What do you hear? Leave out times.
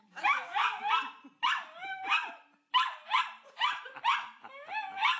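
Small poodle 'singing' along.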